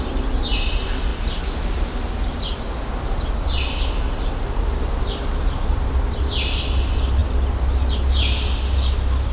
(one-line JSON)
{"title": "Chania 731 00, Crete, walk in the tunnel", "date": "2019-05-07 16:30:00", "description": "tunnel under the highway", "latitude": "35.51", "longitude": "23.95", "altitude": "45", "timezone": "Europe/Athens"}